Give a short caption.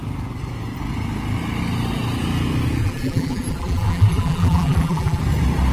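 Quad bike (ATV) engine running while being ridden, a steady low drone.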